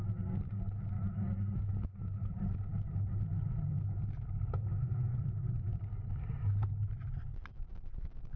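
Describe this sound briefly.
Electric motor of a Juiced RipCurrent S e-bike running as it rides a rough dirt trail. A steady low hum with a higher whine is carried straight into the camera through a rigid aluminum handlebar mount. It drops out briefly a few times, with scattered knocks and rattles from bumps.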